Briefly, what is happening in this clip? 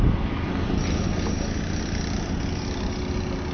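Steady low rumble of wind on the microphone and water lapping against a small aluminium boat, with a faint steady hum through most of it.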